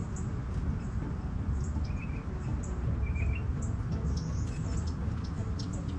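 Outdoor ambience: a steady low rumble of wind on the microphone, with a bird chirping briefly twice near the middle and faint scattered high ticks.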